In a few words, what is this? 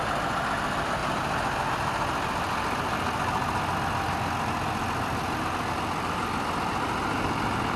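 truck engine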